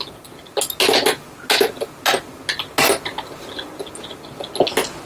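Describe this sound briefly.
Typing on a computer keyboard: several short bursts of keystrokes with pauses between them.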